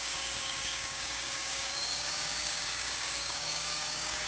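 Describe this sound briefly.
Angle grinder with a T27 grinding disc grinding down a weld on steel, its motor note wavering slightly under load.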